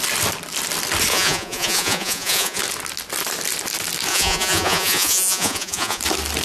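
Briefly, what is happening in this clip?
Clear plastic cellophane sleeves crinkling as they are handled, in irregular bursts.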